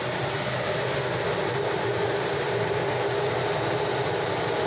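Electrically driven machinery running steadily after being switched on at the control panel: a loud, even rushing noise with a low hum and a thin high whine.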